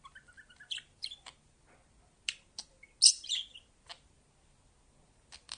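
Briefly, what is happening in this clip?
Budgerigar chirping and chattering.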